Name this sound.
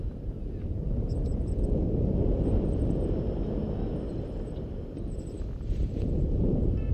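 wind noise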